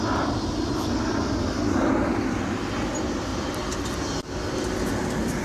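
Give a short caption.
Jet engines of a large high-wing transport aircraft running as it moves along the runway: a loud, steady noise heavy in the low end.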